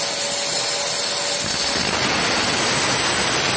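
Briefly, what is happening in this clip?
DeWalt angle grinder with a diamond turbo blade cutting a slot across a crack in a concrete floor, with a vacuum hose on its guard pulling away the dust.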